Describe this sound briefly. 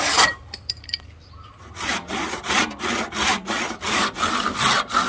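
Hand saw cutting through a rosewood blank clamped in a vise: quick back-and-forth rasping strokes in three runs, with short pauses between them.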